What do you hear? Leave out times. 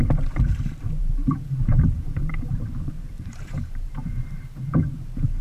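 Water slapping against a small skiff's hull.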